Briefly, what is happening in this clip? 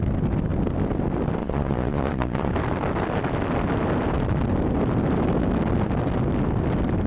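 Wind buffeting the microphone over the KTM 690 SMC's single-cylinder engine running under way on the motorcycle.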